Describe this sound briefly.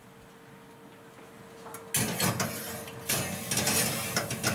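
A kitchen oven being loaded with a hardened steel knife blade for tempering.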